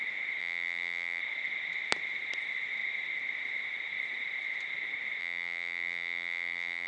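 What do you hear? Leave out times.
Steady high-pitched insect chorus.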